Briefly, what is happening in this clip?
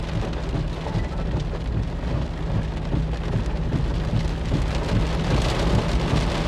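Heavy monsoon rain drumming on a car's windshield and roof, heard from inside the cabin, with a low steady hum underneath.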